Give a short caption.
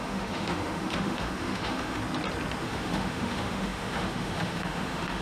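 OO gauge model diesel multiple unit running past close by.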